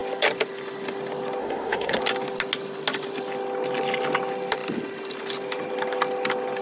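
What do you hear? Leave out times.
Irregular plastic clicks and taps as the plastic housing of a Zelmer Cobra vacuum cleaner is handled and fitted together.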